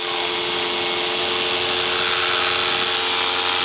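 Paramotor engine and propeller running steadily in flight, a constant drone that holds its pitch.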